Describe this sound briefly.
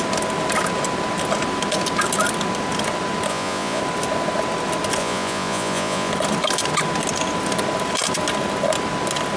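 Irregular metallic clinks, clicks and light rattles of small parts or tools being handled, in clusters with pauses between, over a steady thin tone.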